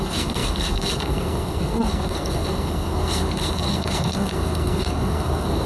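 Carniolan honey bees buzzing around a frame lifted out of an open hive, with one bee flying close past in a short, louder buzz a little before halfway. A single sharp click comes near the end.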